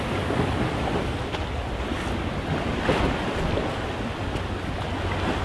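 Wind buffeting the microphone over waves washing against the shore, with a few clicks between one and a half and three and a half seconds in.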